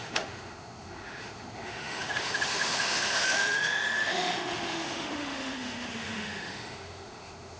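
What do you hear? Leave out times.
Traxxas E-Maxx electric RC monster truck running on asphalt.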